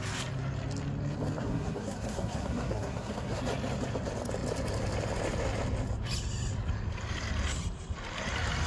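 Cross RC Emo X3 scale crawler's brushed motor and gear drivetrain whirring at low crawling speed as it climbs over rocks, the pitch shifting a little with the throttle.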